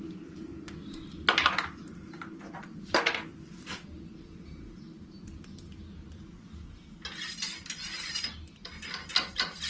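Light metallic clicks and clinks, then two stretches of scraping and rattling, from a muzzleloading rifle being loaded by hand at the shooting bench, over a low steady hum.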